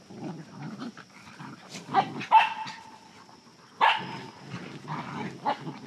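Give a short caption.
Puppies play-fighting, with short bursts of low growling on and off throughout.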